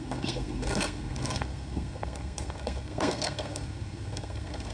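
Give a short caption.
Scissors snipping at packing tape on a cardboard toy box, with the box rustling as it is handled: a few short, sharp snips and crinkles at irregular intervals.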